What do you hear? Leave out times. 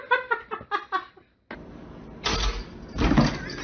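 People laughing in quick repeated bursts, with a loud jumble of knocks and handling noise in between.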